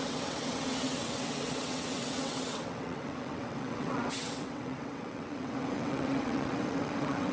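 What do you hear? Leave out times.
Railway station platform noise beside a standing train: a loud, steady hiss with a low steady hum underneath.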